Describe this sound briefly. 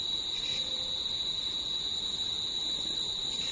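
Tropical rainforest insect chorus.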